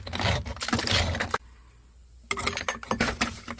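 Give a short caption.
A screwdriver scraping and picking at wet clay-like sediment packed in a geothermal flow center's pump housing: a fast, irregular run of scrapes and clicks.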